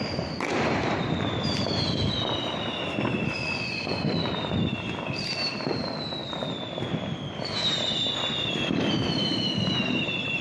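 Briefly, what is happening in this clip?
Fireworks and firecrackers going off at a distance: scattered bangs and crackles throughout.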